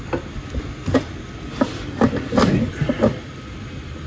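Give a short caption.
3D-printed ABS plastic parts being fitted together by hand.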